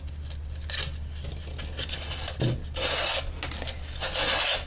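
Calf leather lace rasping as it is drawn through a hole in a dried gourd's rim, in several rubbing strokes. A single sharp knock about two and a half seconds in.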